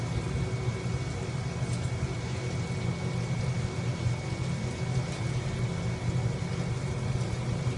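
Steady low background rumble with a faint, thin, high steady whine above it.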